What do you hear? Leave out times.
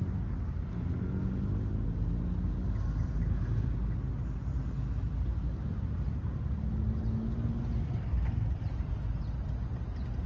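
Road traffic: a steady rumble of motor vehicles, with several engines passing.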